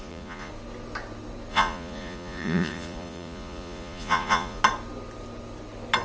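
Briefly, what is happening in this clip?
Metal tongs and a spoon clinking lightly against a stainless steel pot and a ceramic plate while chicken pieces are lifted out of thick sauce: a dozen or so scattered, irregular clinks, a few in quick succession, over a faint steady hum.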